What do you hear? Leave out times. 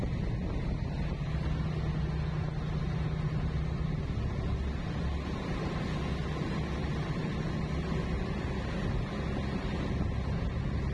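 Boat engines running with a steady low hum, with wind buffeting the microphone and water washing.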